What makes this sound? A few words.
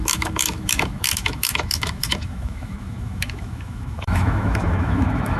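ratchet wrench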